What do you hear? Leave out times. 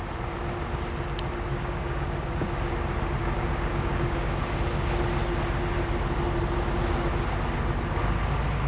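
Tugboat's diesel engine running steadily under way, a low even hum under a steady rushing noise.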